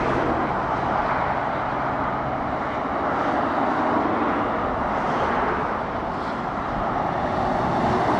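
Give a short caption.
Traffic on a dual carriageway: heavy trucks and cars passing with continuous tyre and road noise that swells and eases as vehicles go by, and the low hum of truck engines.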